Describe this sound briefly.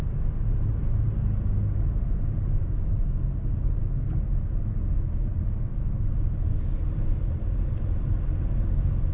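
Mercedes-Benz Sprinter van driving: a steady low rumble of engine and tyre noise on the road.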